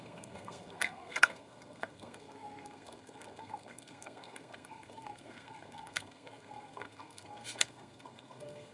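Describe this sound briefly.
Ferret lapping water from a plastic bucket: quiet wet lapping and dripping, with a few sharp splashing clicks scattered through.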